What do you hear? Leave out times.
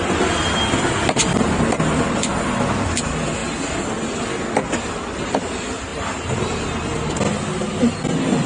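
Heavy knife chopping fish on a wooden log chopping block.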